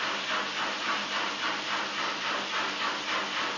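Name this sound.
washing machine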